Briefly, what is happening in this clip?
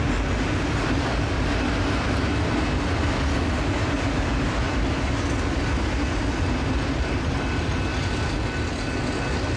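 Freight train of enclosed autorack cars rolling past close by: the steady, loud noise of steel wheels running on the rails, with faint thin high ringing tones held above it.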